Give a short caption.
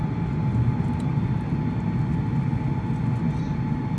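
Steady low roar inside the cabin of an Airbus A330-200 climbing after takeoff, engines and airflow heard from a seat over the wing.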